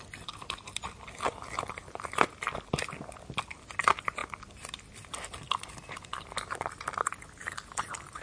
small dog eats pieces of cucumber and carrot
As I heared our doog eating the crunchy vegetables, I quick got my Zoom H4n to record it. The maybe some noise of a fly or traffic in the background, but the internal mics were very close to the food-bowl. I had some issue when I came very close as the dog tried to eat as fast as possible, so i prefered to lay the recorder on the ground and kept away with my arm so the eating could be more relaxed. But the dog gobbled anyway in a fast way. Enjoy the soundscape. Maybe use it for ASMR ;-)